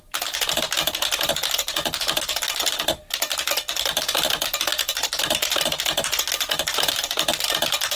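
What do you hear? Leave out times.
Fast touch-typing on an IBM PC AT Model F keyboard: a dense, continuous stream of clicks from its capacitive buckling-spring key switches, with the resonant, metallic ping of the springs.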